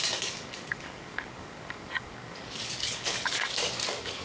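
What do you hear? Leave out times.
A Pomeranian and a ferret scampering and scrabbling on a hardwood floor, claws clicking and skittering in repeated quick bursts.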